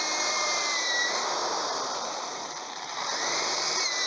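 Corded electric drill running, its bit boring a hole through the wooden rim of a pandeiro. The motor whine drops in pitch twice, about a second in and near the end.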